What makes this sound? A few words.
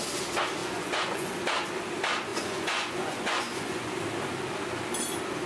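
hammer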